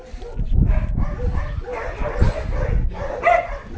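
A dog giving a series of short barks and whines, the clearest about three and a half seconds in, over low rumbling noise.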